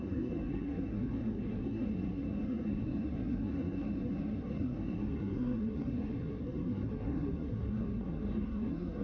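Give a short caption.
Airbus A320 jet engines heard from inside the cabin over the wing: a steady heavy rumble.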